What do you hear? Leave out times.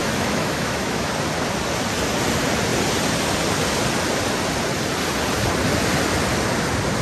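Mediterranean waves breaking and washing up on a beach.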